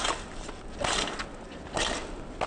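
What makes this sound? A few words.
snow shovel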